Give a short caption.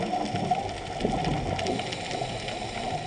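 Scuba regulator breathing heard underwater.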